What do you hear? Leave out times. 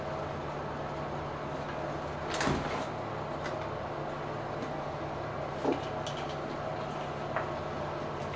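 Steady low mechanical hum of a fan, with a few brief clicks and knocks of things being handled.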